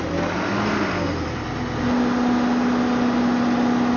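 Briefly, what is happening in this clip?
Diesel engine of a JCB telehandler running while the machine drives and carries a log.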